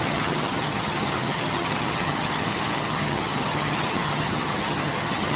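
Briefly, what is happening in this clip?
Steady rush of a waterfall and the stream below it tumbling over boulders.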